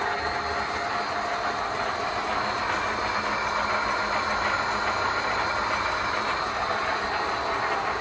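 Mikron 102-05 gear hobbing machine running, a steady mechanical hum with a faint held whine and no change in pace.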